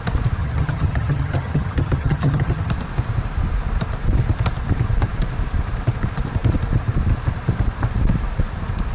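Computer keyboard keys clicking in quick, irregular strokes as text is typed, over a loud, steady low rumble.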